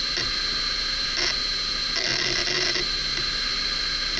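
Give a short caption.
Hitachi Ultrastar DK32EJ-36NC 36GB hard drive spinning with a steady high-pitched whine, with scattered seek clicks as Windows 2000 shuts down.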